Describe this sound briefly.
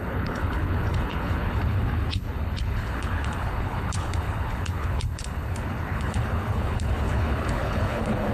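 Wood fire burning in a metal fire bowl, crackling with irregular sharp pops over a steady low rumble.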